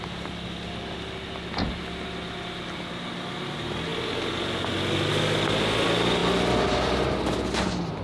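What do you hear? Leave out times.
Toyota minivan's engine running as the van pulls out, turns and drives close past, with its tyres on packed snow.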